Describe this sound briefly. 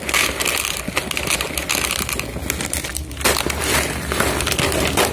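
Dry Whiskas cat food poured from a plastic pouch into a plastic tub: the pouch crinkles and the kibbles rattle against the plastic in irregular bursts.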